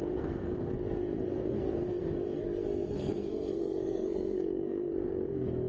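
Motocross bike engine running hard at steady high revs, heard from the rider's helmet, with a brief dip in revs about two and a half seconds in.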